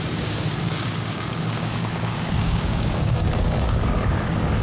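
Propeller engine of an Earthstar Soaring Gull 2000 ultralight running as the plane flies low and rolls out on a grass strip, a steady drone that grows louder about halfway through.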